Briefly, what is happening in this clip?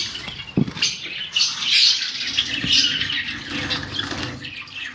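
A shed full of caged aviary birds, among them Java sparrows, chirping and squawking in a dense, high-pitched chatter that never lets up. There are a few short knocks from handling.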